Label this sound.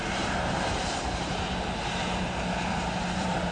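jet airliner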